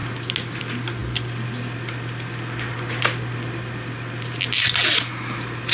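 Clear plastic shrink-wrap being picked at and torn off a lipstick: a few faint clicks, then a loud crinkling rip of the film near the end.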